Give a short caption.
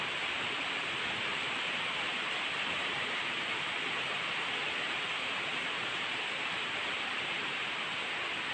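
Heavy rain pouring down on leaves and ground: a loud, steady, dense hiss that never lets up.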